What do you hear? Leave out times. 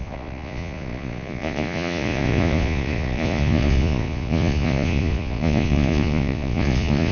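Container freight train hauled by a JR Freight ED76 electric locomotive, passing through a station at speed. The sound builds as it approaches.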